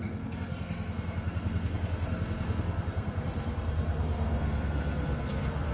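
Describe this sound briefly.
Diesel locomotive's multi-chime air horn sounding the grade-crossing signal, long, long, short, long, over its steady engine. Later the engine gets louder and pulses as the locomotive rolls slowly past close by.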